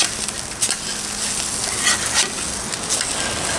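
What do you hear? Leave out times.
Egg-and-pepperoni slabs frying on a flat-top griddle, sizzling steadily, while metal spatulas click and scrape against the griddle as the slabs are lifted and moved.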